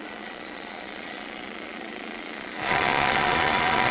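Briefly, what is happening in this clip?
Frontier OS27 portable bandsaw mill running, its small gasoline engine going steadily as the band blade saws white pine into boards.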